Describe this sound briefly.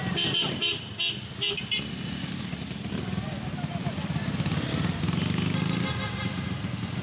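Motorcycle engines running and revving.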